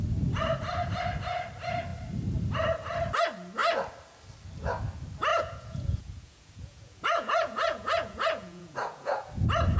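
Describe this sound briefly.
Dogs barking in repeated bursts.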